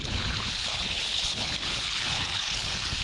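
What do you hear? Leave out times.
Footsteps crunching on loose rock scree, with small stones clattering and shifting underfoot at walking pace, over a steady low rumble of wind on the microphone.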